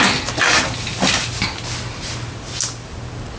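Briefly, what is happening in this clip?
Handling noise from a hand-held phone being moved in front of the camera.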